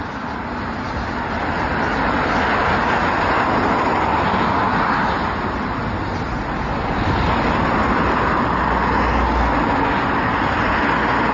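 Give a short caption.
Road traffic on a city street: several cars passing close by, their engine and tyre noise swelling and fading in turn.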